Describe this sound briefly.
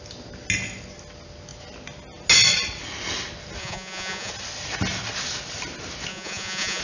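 Metal fork clinking and scraping against a ceramic plate while eating pasta in sauce, in short irregular taps with eating sounds between.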